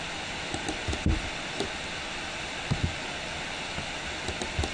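A few soft knocks and clicks over a faint steady hiss, the loudest knock about a second in: a computer keyboard and mouse being worked at the desk.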